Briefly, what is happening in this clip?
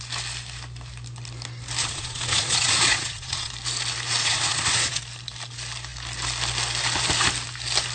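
Paper and packaging crinkling and rustling as they are handled, in dense runs of small crackles, over a steady low hum.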